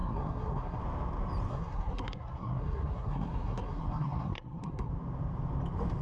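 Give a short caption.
A 1972 Datsun 240Z's inline-six engine running hard on a track lap, heard from inside the cabin with wind and tyre noise.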